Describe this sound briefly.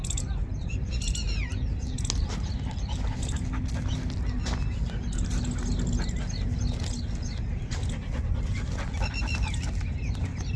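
A dog panting during play, over steady low rumbling noise.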